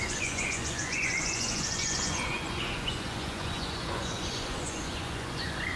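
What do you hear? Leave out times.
Forest ambience from a relaxation-sounds app: many birds chirping and twittering over a soft background, mixed from the app's forest and birdsong tracks.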